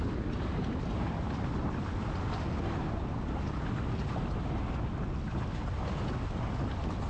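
Steady wind noise rumbling on the microphone, with sea surf washing against a rocky shore beneath it.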